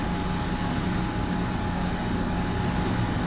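A steady machine hum: a constant low drone and a faint higher tone over an even hiss, with a short click near the end.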